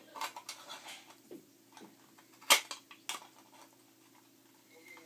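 Scattered light clicks and knocks from an LED flood light's aluminium housing and its cable being handled. The loudest is one sharp click near the middle, followed by a smaller one about half a second later.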